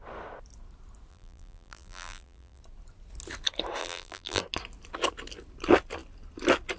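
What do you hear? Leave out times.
Close-miked chewing of a big mouthful of grilled pork.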